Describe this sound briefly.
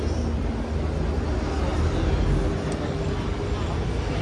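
A steady low engine drone, with people talking in the background.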